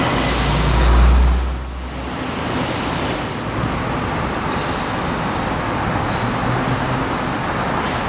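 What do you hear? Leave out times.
Steady outdoor street traffic noise.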